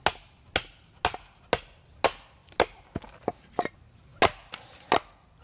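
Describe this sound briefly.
Shallow forest stream trickling over stones, with a steady high insect drone.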